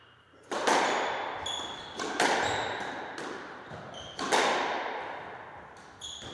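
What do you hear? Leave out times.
A squash rally.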